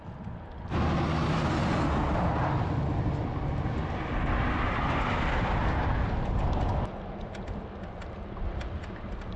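Wind rushing on the microphone and tyre hum from a loaded touring bicycle riding along the highway shoulder, with a car passing, cutting in abruptly about a second in and cutting out around seven seconds. After that, quieter road noise.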